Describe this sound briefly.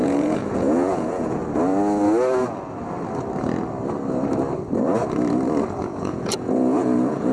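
Off-road racing engine revving up and down over and over as it is ridden hard, with a few sharp clicks and knocks.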